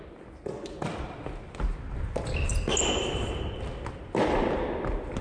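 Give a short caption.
Soft tennis rally in a large hall: a rubber ball is struck back and forth by rackets and bounces on the wooden floor, each hit a sharp pop with a long echo.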